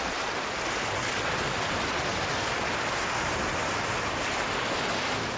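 Small waves washing up on a sandy beach: a steady rush of surf that swells slightly about half a second in.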